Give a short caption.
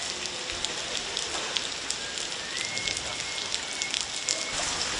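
Heavy rain falling on a flooded stone square: a steady hiss of rain on standing water, with scattered ticks of individual drops.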